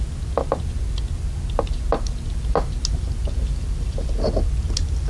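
Light metal clicks and taps from the reassembled mechanism of a vintage Ronson Triumph automatic petrol lighter being handled and worked by hand, a handful of short clicks at irregular intervals.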